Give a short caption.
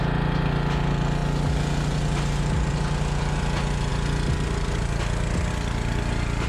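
An engine running steadily at a constant speed.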